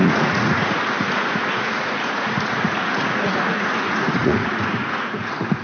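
Audience applauding steadily, thinning slightly near the end.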